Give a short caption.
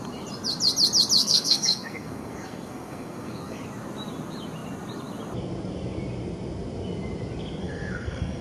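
Small forest songbirds calling over a steady background hiss.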